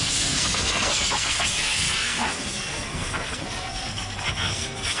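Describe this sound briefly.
Pressure washer spraying water.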